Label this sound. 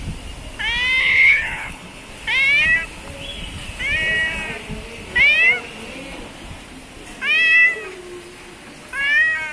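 cat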